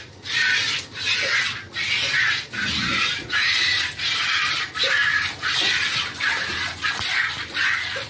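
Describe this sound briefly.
A cow being milked.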